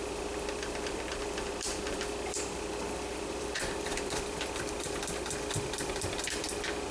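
A small spoon tapping and clicking against a cup while stirring kaolin clay into a little soap batter. There are two sharp taps about one and a half seconds in, then a quick run of clicks, several a second, through the last few seconds.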